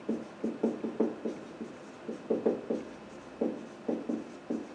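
Marker pen writing on a whiteboard: a quick string of short, irregular pen strokes as a line of words is written out.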